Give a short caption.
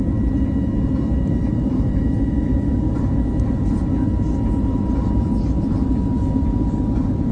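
Steady cabin roar of an Airbus A320neo jet airliner climbing after takeoff, heard from a window seat beside the engine, with faint steady high whining tones over the deep noise.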